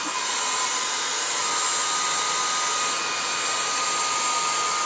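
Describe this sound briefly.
Handheld hair dryer switched on, running with a steady rush of air and a high motor whine.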